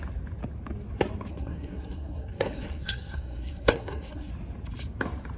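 Tennis rally on a hard court: sharp pops of racket strings hitting the ball and the ball bouncing, about one every second and a half. The loudest is a forehand hit by the near player just after the midpoint, over a murmur of crowd voices.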